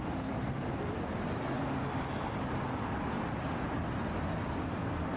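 Steady road-traffic noise of a busy city street, a continuous even rumble with no single event standing out.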